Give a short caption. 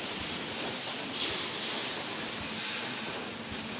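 Wire mesh welding machine for 5–12 mm construction (BRC) mesh running: a steady mechanical clatter of rapid clicks over hiss.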